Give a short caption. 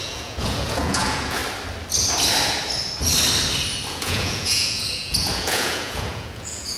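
A squash rally: the ball being struck by rackets and smacking off the walls again and again at an irregular pace, with short high squeaks of shoes on the wooden court floor in between.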